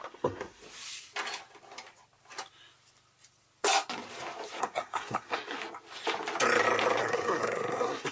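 Clicks and knocks as the blade is locked into a Bosch PSA 700 E reciprocating saw and the saw is handled. About 6.5 s in, the saw's motor runs briefly for about a second and a half with a steady buzz, a short trigger test with the wood blade fitted.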